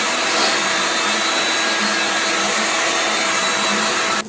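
Heat gun running, a steady whir of blown air with a low motor hum, used to speed the cure of casting urethane in a silicone mold; it cuts off abruptly near the end.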